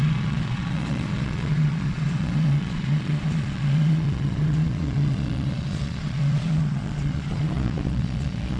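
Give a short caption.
Scag V-Ride stand-on mower engine and a backpack leaf blower running steadily together.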